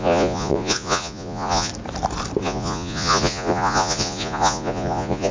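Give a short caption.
Close-miked crunching and chewing of cola-flavoured space candy: a quick, irregular run of crisp bites and crunches.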